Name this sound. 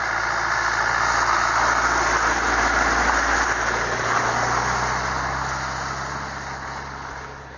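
car engine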